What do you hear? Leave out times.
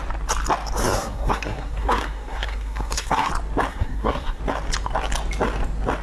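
Close-up eating sounds: enoki mushrooms from a chili broth being slurped in and chewed, a quick irregular run of wet clicks and crunches.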